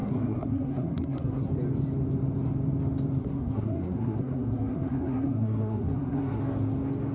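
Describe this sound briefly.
Inside a Hino RK8 bus creeping around a terminal: a steady drone from its diesel engine and cabin.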